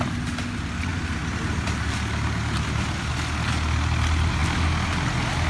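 A steady low engine hum that grows stronger about halfway through.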